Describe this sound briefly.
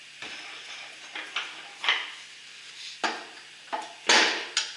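Irregular knocks, clicks and scrapes as a wood-and-epoxy bowl is fitted onto and taken off a lathe's metal chuck, and the lathe's cast tailstock is moved up along the bed, with the lathe switched off.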